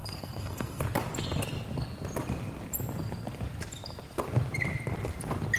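Basketball players running a defensive drill on a gym floor: sneakers squeak in short, high chirps again and again, with footsteps and a few knocks of the ball.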